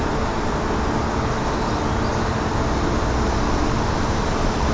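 Steady city street traffic noise, with a faint low hum and a few short, faint high chirps now and then.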